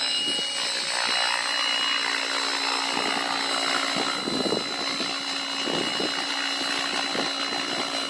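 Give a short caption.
700-size radio-controlled helicopter spooling up.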